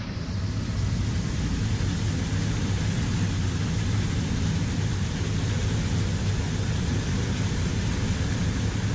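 Water rushing steadily out of a culvert and cascading into a concrete drainage ditch, a loud, even rush with a deep rumble.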